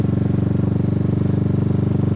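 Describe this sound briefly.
Buell Blast 500 motorcycle's single-cylinder engine running steadily while riding at low speed.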